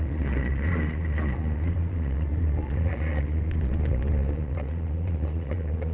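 Jeep engine running steadily as it drives along a dirt trail, a constant low drone heard from inside the vehicle.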